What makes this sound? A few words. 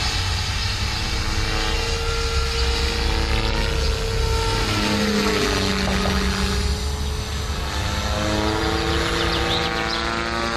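RC helicopter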